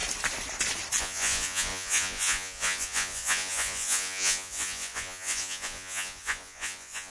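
Running footsteps on a leaf-covered dirt forest trail, about three strides a second, fading out toward the end.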